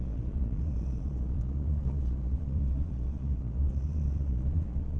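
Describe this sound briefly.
Steady low road rumble of a car driving slowly on an ice-covered highway, heard from inside the cabin: engine and tyre noise, with a few faint clicks.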